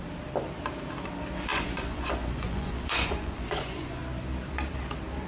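Irregular light clicks and taps as a circuit board on an aluminium bracket is handled and turned over, about nine in all, the loudest a little past the middle.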